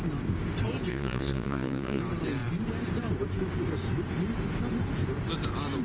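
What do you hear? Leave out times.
Steady road and engine noise inside a moving car's cabin, with indistinct voices talking over it.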